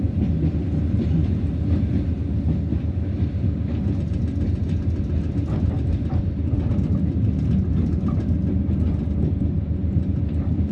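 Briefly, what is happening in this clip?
BB 60000 diesel locomotive running along the line, heard from its cab: a steady low engine drone together with the rumble of the wheels on the track. Faint clicks come through now and then.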